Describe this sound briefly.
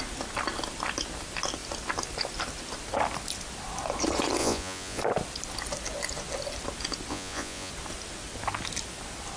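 Close-miked eating: wet chewing and biting of perilla-seed sujebi dough pieces and vegetables from the soup, with a run of small mouth clicks.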